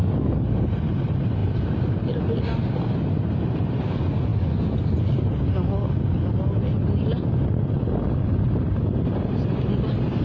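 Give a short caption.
Small motorcycle engine running steadily at cruising speed, with wind rushing over the microphone.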